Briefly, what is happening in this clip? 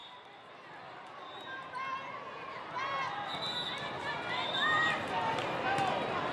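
Busy indoor volleyball hall: many overlapping voices of players and spectators calling and chattering, over scattered thuds of volleyballs being hit and bounced and short high squeaks.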